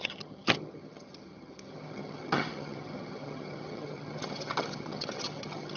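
Handling noise: scattered sharp clicks, taps and brief rustles, as of things being moved close to the microphone, over a low steady hum.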